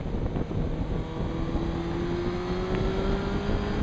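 Suzuki GSX-R 1000's inline-four engine running under heavy wind buffeting on the helmet-mounted microphone, its pitch rising slowly from about one and a half seconds in as the bike accelerates.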